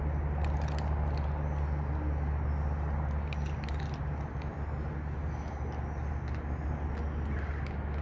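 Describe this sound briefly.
A steady low machine hum, with scattered small crunching clicks of cats chewing dry food and a few faint bird chirps.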